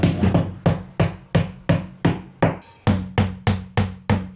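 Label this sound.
hammer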